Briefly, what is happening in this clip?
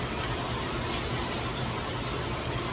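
Steady rushing noise of heavy rain and a swollen, fast-flowing stream.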